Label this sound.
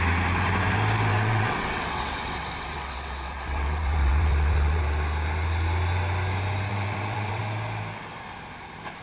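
truck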